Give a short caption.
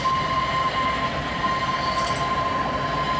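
Manx Electric Railway electric tram car and trailer running past on the track.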